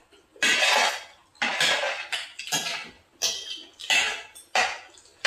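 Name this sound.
cutlery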